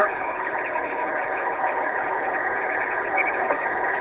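Police radio heard through a patrol car's dash-cam microphone: a steady, muffled static hiss with faint, indistinct radio chatter. A short loud burst comes just after the start and another at the very end.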